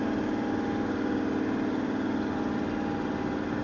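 Toyota pickup's diesel engine running steadily at a low, even speed, heard from inside the cabin.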